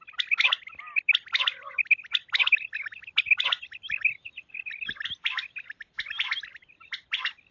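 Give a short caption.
Male common quail calling over and over in fast runs of sharp, high chirping notes.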